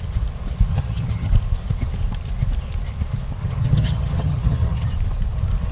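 A Thoroughbred gelding's hooves landing a jump and cantering on a dirt arena: a run of dull, uneven hoofbeats over a low rumble.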